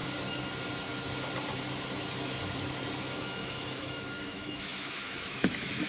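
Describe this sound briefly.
Steady mechanical hum of an automated filling and capping line for small bottles running, with a few sharp clicks.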